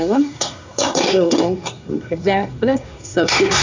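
Steel kitchen pots and utensils clinking and clattering, with a woman talking over them in short phrases.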